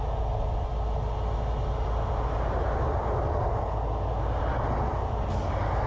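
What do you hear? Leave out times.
Highway traffic passing close by at speed, swelling and fading as each vehicle goes past, over a steady low rumble.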